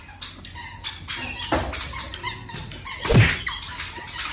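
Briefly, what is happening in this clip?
A belt slapping and sweeping on a tiled floor, with bare feet scuffing and squeaking on the tiles: a run of short sharp hits.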